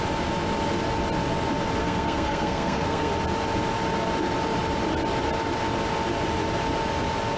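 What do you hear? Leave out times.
Onboard running noise of a TTC streetcar under way: a steady rumble of wheels on rails with a constant hum.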